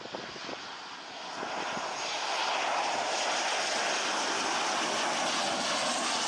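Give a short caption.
Jet engines of a Boeing 737-900ER airliner passing low on landing approach.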